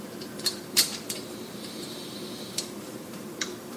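A few faint, sharp metallic clicks, the loudest about a second in, from an Allen wrench turning a stiff steel set screw into a threaded hole in the lathe bed, the screw binding on paint and filler left in the threads.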